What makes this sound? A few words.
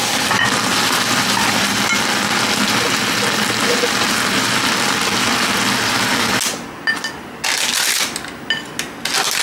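frying noodles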